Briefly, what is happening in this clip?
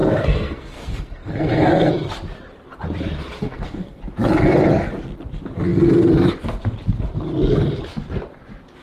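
Dogs growling in play during a play fight between an adult Cane Corso and a puppy.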